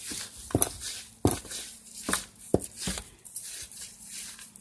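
A metal spoon stirring damp hardwood sawdust in a plastic tub, mixing in gypsum, with a faint rustle. About five sharp knocks stand out over the first three seconds or so.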